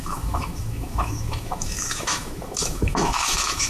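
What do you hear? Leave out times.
A person chewing a tuna sandwich close to the microphone, with small wet mouth clicks.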